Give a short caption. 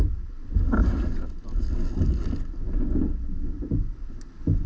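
A small boat running a waterfall: heavy rushing and buffeting with irregular knocks and bumps of the hull.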